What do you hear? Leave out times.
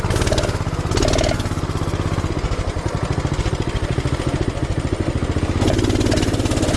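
Off-road vehicle engine running steadily while riding a wet gravel and dirt track.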